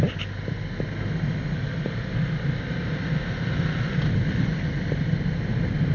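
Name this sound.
motorcycle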